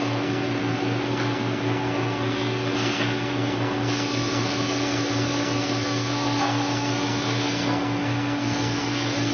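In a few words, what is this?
machinery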